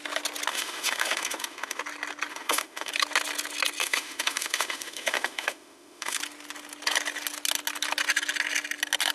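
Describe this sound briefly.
Toy packaging being handled and opened: irregular crinkling of clear plastic and cardboard with many sharp clicks, over a faint steady hum.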